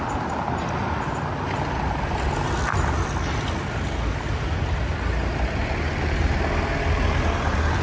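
City street ambience with the low rumble of a motor vehicle, growing stronger in the second half, and one short sharp click about three seconds in.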